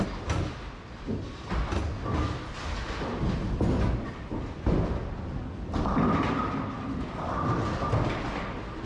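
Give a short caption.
Bowling alley din: balls rolling down the lanes with a steady rumble, and pins clattering and heavy thuds from many lanes at once, repeated throughout.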